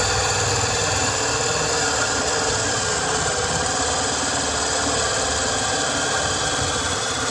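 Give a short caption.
Cordless drill running steadily under load, spinning a half-inch wooden dowel through a steel sizing die that shaves it down to 3/8 inch: a steady motor whine over the scraping of wood being cut.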